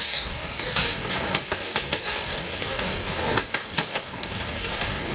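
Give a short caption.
Loaded grain covered hopper cars rolling past, their wheels clicking over the rail joints in a continuous clickety-clack over steady rolling noise.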